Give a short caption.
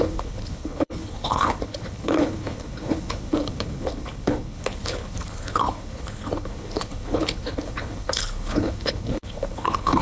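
A person biting and chewing wet sawn chalk.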